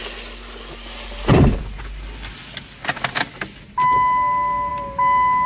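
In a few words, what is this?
car door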